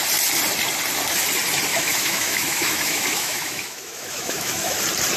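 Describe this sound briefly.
A stream running steadily.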